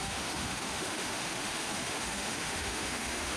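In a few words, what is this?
stream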